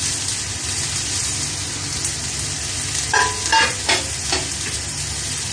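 Chopped shallots frying gently in oil in a steel kadai over a gas flame: a steady faint sizzle over a low hum. Around the middle, four quick metallic clinks of steel utensils ring out.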